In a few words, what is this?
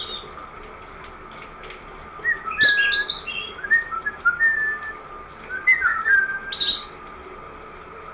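lorikeet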